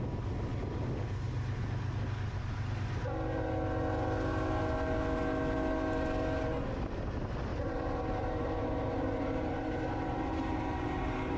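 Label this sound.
train horn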